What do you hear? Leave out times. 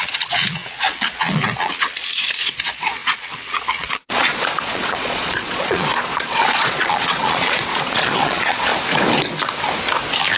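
Giant panda eating a bamboo shoot: crisp crunching and snapping as it bites.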